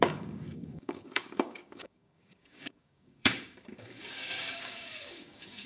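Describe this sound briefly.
Fitting a Venetian blind.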